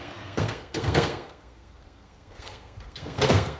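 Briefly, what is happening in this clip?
Household knocks and clatter.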